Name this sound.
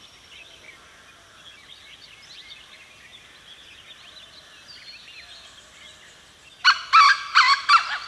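birds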